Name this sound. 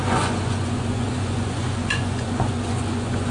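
knife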